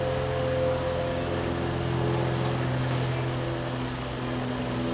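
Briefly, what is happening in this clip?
A steady low hum with soft held tones above it that shift slowly.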